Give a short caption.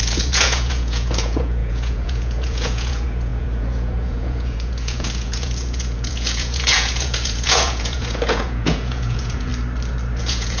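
Foil trading-card packs crinkling and tearing as they are opened by hand, with scattered rustles and sharper crackles of wrappers and cards, over a steady low hum.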